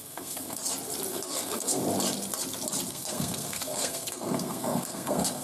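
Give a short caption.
Oil sizzling in a kadai as a tempering of dried red chillies, garlic, cumin seeds and black gram fries in it, with a spatula scraping and clinking against the pan now and then.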